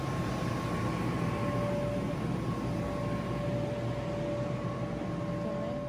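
Electric air blowers keeping inflatable bounce houses inflated, running with a steady whir and a faint steady whine.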